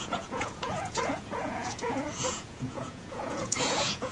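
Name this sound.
guinea pig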